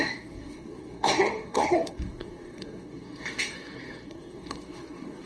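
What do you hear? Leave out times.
A person coughing.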